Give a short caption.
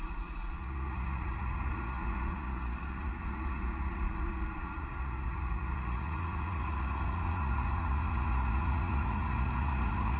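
MAN D2876 LF05 turbocharged inline six-cylinder diesel running on an engine dynamometer, loaded up from light load to near full power.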